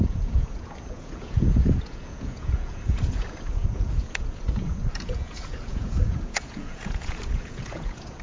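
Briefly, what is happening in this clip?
Wind buffeting the microphone and water slapping against the hull of a small dinghy, in uneven gusts and knocks, with a few light sharp clicks here and there.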